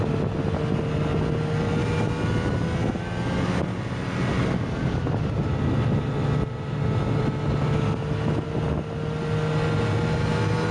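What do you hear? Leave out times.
Snowmobile engine running steadily at trail speed, its pitch dipping and rising again several times as the throttle eases and opens.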